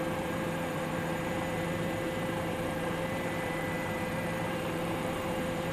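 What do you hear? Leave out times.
Steady helicopter engine and rotor noise: a constant mechanical drone with an unchanging hum underneath.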